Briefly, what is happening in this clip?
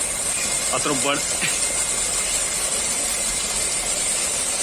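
A few brief spoken words over a steady high-pitched hiss.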